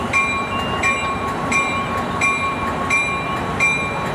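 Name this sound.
bell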